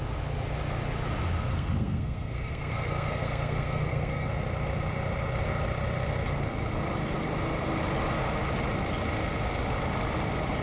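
Motorcycle engine running at a steady pace while riding, a low, even drone with rushing road and wind noise over it.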